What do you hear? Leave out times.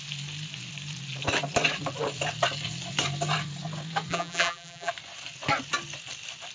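Dried fish sizzling in sauce in a frying pan, stirred and turned with a spatula that scrapes and clicks against the pan over a steady hiss.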